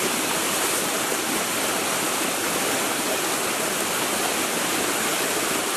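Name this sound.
waterfall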